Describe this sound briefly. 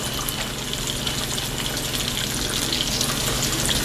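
Breaded chicken pieces deep-frying in hot oil in a large pot.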